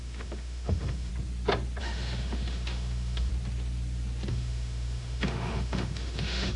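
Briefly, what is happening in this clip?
Old film soundtrack with a steady low hum, a few scattered faint knocks and two short scraping or rustling noises.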